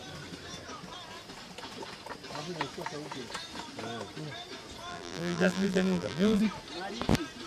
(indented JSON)
{
  "title": "Rombo, Tanzania - kitchen tent",
  "date": "2011-07-16 15:02:00",
  "description": "Porters on Mt Kilimanjaro cook all the food for the people who pay to climb the mountain. This recording starts outside the kitchen tent, then goes inside the tent, then leaves the tent.",
  "latitude": "-3.07",
  "longitude": "37.32",
  "altitude": "4533",
  "timezone": "Africa/Dar_es_Salaam"
}